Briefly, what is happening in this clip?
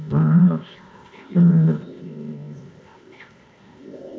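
Lion roaring.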